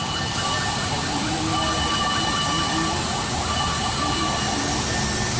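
Heavy truck engine running steadily while a crane lifts a corrugated-metal stall, with a faint high whine that comes and goes over it.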